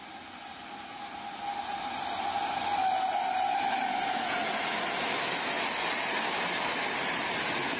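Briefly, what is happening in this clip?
Rajdhani Express passenger train approaching and running past at high speed.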